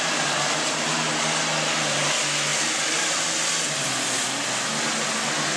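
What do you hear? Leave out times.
Modified John Deere hot farm class pulling tractor engine running at full throttle under load while dragging a weight sled.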